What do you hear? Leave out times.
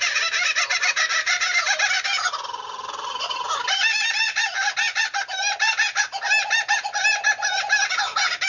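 Laughing kookaburra calls: a continuous run of rapid, chuckling 'laughing' notes.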